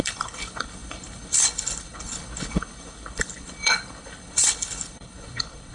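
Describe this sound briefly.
Metal spoon clinking and scraping against a ceramic bowl while mixing rice.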